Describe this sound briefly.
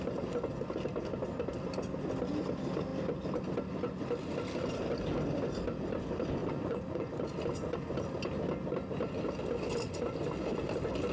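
Cat 335 Next Gen excavator working steadily, its diesel engine and hydraulics running under load while the bucket drags and levels gravel, a continuous rough scraping.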